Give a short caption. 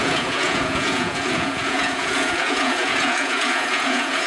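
Many large cowbells (cencerros) worn by masquerade dancers, clanging together in a dense continuous jangle.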